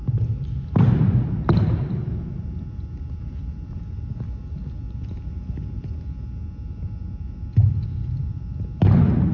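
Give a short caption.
Sharp thuds of a drill rifle and boots striking a hardwood gym floor during armed drill movements, about seven in all, some in quick pairs, each echoing through the large hall.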